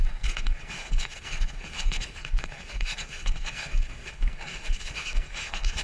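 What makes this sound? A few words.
footsteps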